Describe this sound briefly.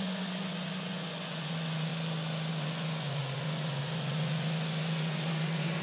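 International 1086 pulling tractor's 466 cubic inch turbocharged diesel at full throttle dragging the sled, its pitch slowly sagging as the load builds.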